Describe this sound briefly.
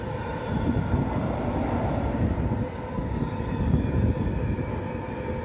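Freight train of GATX tank wagons rolling past at close range: a continuous rumble of wheels on rail with repeated uneven knocks as the wheels pass, and a steady whine running under it.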